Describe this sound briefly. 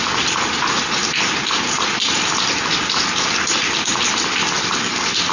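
Rain and dripping water at a cave mouth: a soft steady hiss with many irregular, scattered ticks of falling drops.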